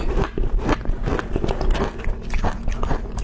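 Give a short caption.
Biting and chewing a block of frozen shaved ice coated in passion fruit pulp: a dense, continuous run of sharp crunches and crackles.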